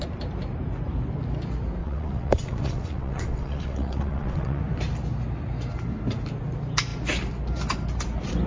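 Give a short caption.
Steady low rumble of city background noise with a few isolated sharp clicks.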